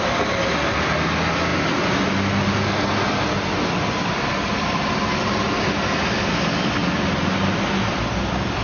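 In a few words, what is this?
truck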